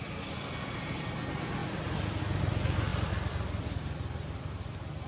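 A motor vehicle passing by: a low rumble with hiss that swells to its loudest about two and a half seconds in and then fades away.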